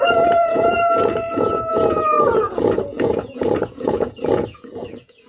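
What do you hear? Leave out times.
Homemade pump drill worked by hand in a fast, even rhythm, its flywheel spinning back and forth and the bit grinding into a hardened steel planer blade.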